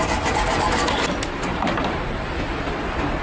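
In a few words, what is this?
knife scraping plastic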